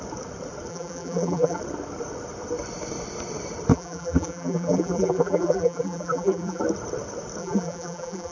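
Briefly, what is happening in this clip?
Underwater ambience: a steady hiss with faint crackling.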